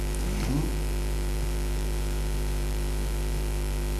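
Steady low electrical hum, a mains hum on the recording, with no speech over it.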